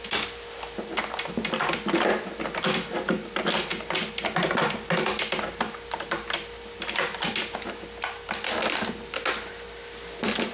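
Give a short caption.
Parallel-jaw bar clamps being placed on a glued-up cutting board and tightened: scattered clicks and knocks of the clamp jaws and handles.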